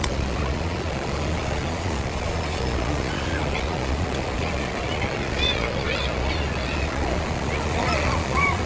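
Outdoor beach ambience: steady wind noise on the microphone with a low rumble of surroundings, and faint distant calls from about five and a half seconds in.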